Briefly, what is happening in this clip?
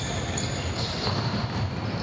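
Basketball shoes squeaking repeatedly on the gym floor as players run and cut, with a basketball being dribbled, over the steady noise of a large gym.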